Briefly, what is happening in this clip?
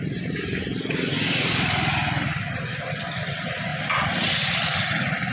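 SANY crawler excavator's diesel engine running steadily at idle.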